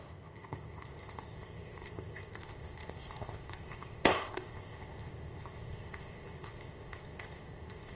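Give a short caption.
A wolfdog biting and crunching hard, dry stick-shaped dog treats. Six sharp cracks.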